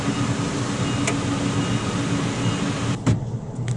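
A car moving slowly through a turn: a steady hum and fan-like hiss of the engine and air conditioning, with a faint click about a second in and a short knock near the end.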